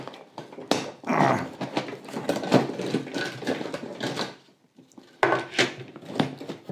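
Loose plastic Hot Wheels track pieces clattering and knocking against each other and the cardboard box as hands rummage through them, with a short lull just past halfway.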